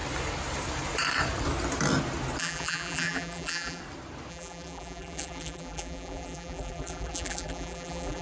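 A short clatter, then an egg tapped sharply against the rim of a ceramic bowl four times to crack its shell, followed by faint ticks as the shell is pulled apart.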